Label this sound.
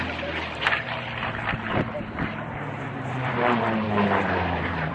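propeller airplane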